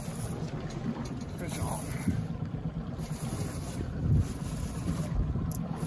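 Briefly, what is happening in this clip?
Wind buffeting the microphone on an open boat on the water, a steady low rumble that rises and falls, with a few brief knocks.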